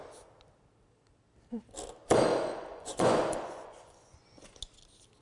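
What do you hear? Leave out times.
Three sharp metallic strikes from a hammer punch driving centre holes through layered card, each ringing out briefly. The last two come close together, and faint handling clicks follow.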